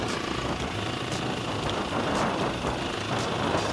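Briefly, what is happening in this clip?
AJP PR7's 600 cc single-cylinder engine running steadily under way, with tyre and gravel noise and wind over it.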